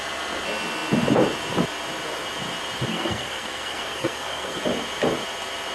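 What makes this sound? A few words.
clicks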